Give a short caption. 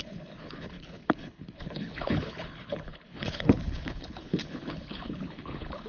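Irregular sloshing and splashing of water at the side of an inflatable boat, with scattered knocks and rustles of gear being handled.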